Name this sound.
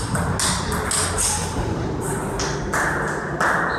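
table tennis ball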